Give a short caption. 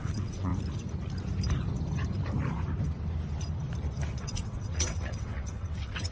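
Two dogs play-fighting, with yips, barks and whimpers over scuffling.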